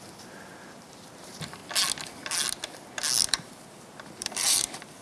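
Hand socket ratchet clicking in four short bursts while it runs in the oil filter cover bolts on a Honda CRF450R engine. The first burst comes about two seconds in.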